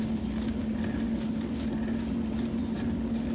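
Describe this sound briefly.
Steady motor drone with one constant hum, under road and wind noise from a vehicle moving along a street.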